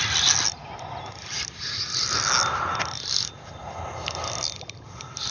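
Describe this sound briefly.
Scraping and rustling from a spinning reel and rod being handled right against the microphone, in short irregular bursts.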